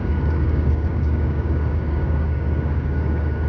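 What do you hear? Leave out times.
Cabin noise of a Boeing 737 in its climb after takeoff, heard at a window seat beside the engine: a steady, deep jet engine and airflow rumble with a thin steady whine above it.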